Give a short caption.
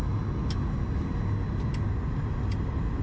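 Cabin sound of a Boeing 737 MAX 8 landing, heard from a window seat over the wing: a steady rumble of airflow and the CFM LEAP-1B engines with a faint engine tone, from short final through touchdown and onto the rollout.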